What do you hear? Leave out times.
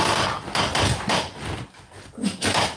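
A dog barking repeatedly, short barks at irregular intervals.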